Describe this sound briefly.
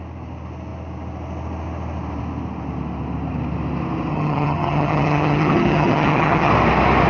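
John Deere 7530 tractor's six-cylinder diesel engine running steadily as it pulls a Kuhn Integra 3003 seed drill toward and over a microphone at ground level, with the rattle of the drill passing through soil.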